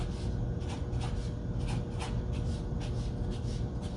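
Felt-tip marker writing on paper: a series of faint, short scratching strokes.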